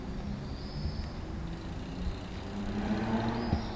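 A motor vehicle's engine hum over a low rumble, growing louder about three seconds in, with one short knock near the end.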